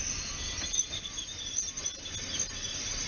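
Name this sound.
train wheels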